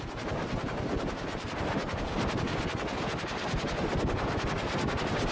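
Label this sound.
crackling noise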